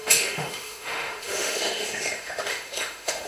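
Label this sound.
spoon and bowl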